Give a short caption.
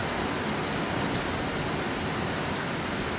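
Steady rain falling in a thunderstorm, with a few faint drop ticks.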